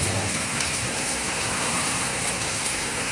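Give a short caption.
Heavy rain pouring steadily with wind blowing in the trees during a thunderstorm.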